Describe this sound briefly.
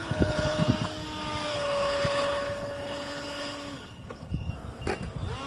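Whine of an RC plane's EMax RS2205 brushless motor and 9-inch propeller passing overhead.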